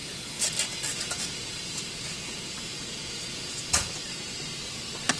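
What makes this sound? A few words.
room tone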